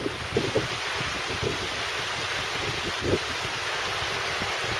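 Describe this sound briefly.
Shallow river rushing steadily over flat rock shelves.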